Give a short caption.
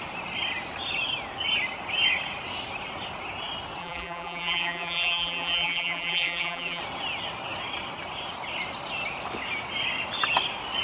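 Many small birds chirping and chattering over one another without a break, the pre-dawn bird chorus, over a faint steady background noise.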